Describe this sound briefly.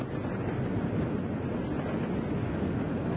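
Double-stack intermodal freight cars rolling past close by: a steady, loud rumble and clatter of steel wheels on the rails.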